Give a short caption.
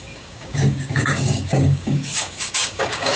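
Small items being handled and set into a sheet-metal tool holder on a tabletop: a few soft separate knocks with light rubbing and scraping between them.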